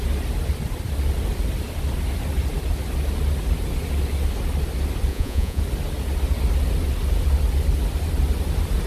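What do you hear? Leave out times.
Wind buffeting the microphone as a steady low rumble, over the wash of the sea along a ship's side.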